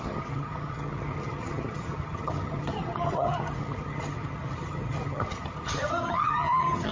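Players shouting during a football match, with a few sharp knocks of the ball being kicked about two seconds in. The loudest sound is a long shout near the end.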